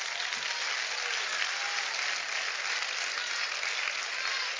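Church congregation applauding steadily, with a few voices calling out over the clapping.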